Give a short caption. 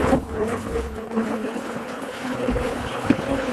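Honeybees buzzing in a steady hum over an open hive, with a low rumble underneath and a few light knocks.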